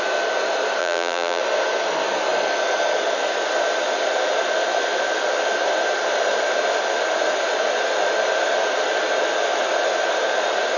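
Heat gun blowing steadily, with a rush of air and one steady high whine, shrinking heat-shrink tubing onto a small tape-drive capstan.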